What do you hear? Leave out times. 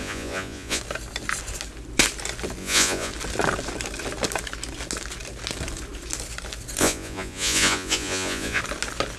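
Hands crushing and squeezing blocks of fresh and reformed gym chalk, crumbling them to powder: irregular crunches and crisp snaps, with softer crumbling in between.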